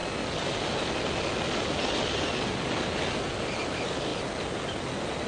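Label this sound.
wind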